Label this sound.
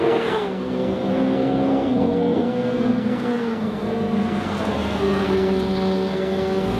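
car engine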